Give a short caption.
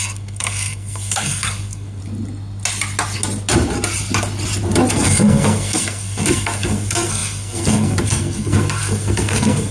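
A metal spoon stirring a thick corn-and-flour mixture in a stainless steel saucepan, with irregular scraping and clinking against the pot's sides and bottom throughout.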